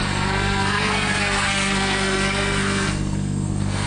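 A water-cooled 380 electric motor in a radio-controlled boat running under way, its whine shifting up and down in pitch with the throttle over a steady low hum. The whine drops out briefly near the end and then returns.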